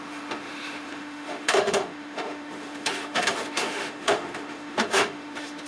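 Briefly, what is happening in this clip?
Irregular plastic and metal clicks and knocks, about ten of them, as a service processor card with blue plastic latch tabs is slid back into its slot in an IBM Power5 server chassis.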